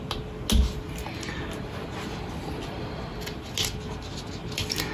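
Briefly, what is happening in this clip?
Small scissors snipping through the leathery shell of a blood python egg.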